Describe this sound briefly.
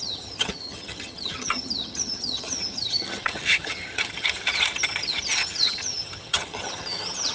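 Small birds chirping over and over, short quick calls. Early on, water splashes and sloshes as tomatoes are washed by hand in a tub of water. Later, dry sticks knock and clatter as they are stacked in a stone fire pit.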